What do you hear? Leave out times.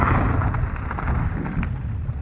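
Mountain bike rolling down a rough trail: wind buffeting the camera microphone over a steady rumble and rattle from the tyres and frame.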